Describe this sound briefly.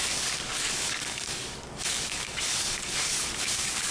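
Footsteps of two people walking slowly over a gritty, rubble-strewn floor: soft, irregular scuffs and small crunches.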